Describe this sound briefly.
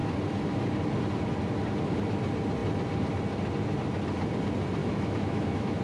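John Deere S770i combine harvester running steadily, a constant machine noise at an even level with several steady tones in it.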